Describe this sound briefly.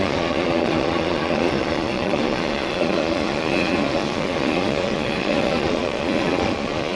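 Double-stack intermodal freight train rolling past at a grade crossing: a steady noise of wheels clattering over the rails.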